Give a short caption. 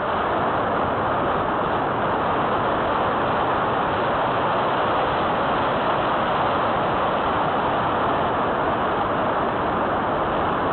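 Steady, loud wind rush over a keychain camera's microphone mounted on the wing of an Easy Glider Pro RC glider in flight.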